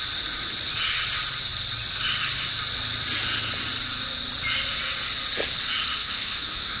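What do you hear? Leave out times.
Outdoor chorus of insects: a steady high-pitched buzzing.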